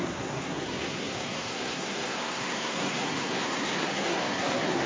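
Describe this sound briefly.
Sea surf breaking and washing over a pebble beach.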